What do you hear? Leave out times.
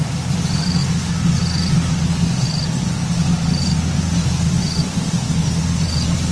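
Kubota DC70 combine harvester's diesel engine and machinery running steadily under load while it cuts rice, a constant low hum.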